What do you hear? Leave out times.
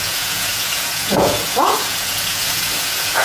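Chopped cherry tomatoes and diced guanciale sizzling in a frying pan, with a wooden spoon stirring and knocking against the pan in sharp clicks.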